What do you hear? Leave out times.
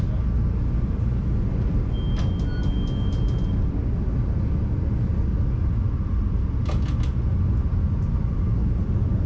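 CTA Yellow Line rapid-transit train running at speed, heard from inside the car.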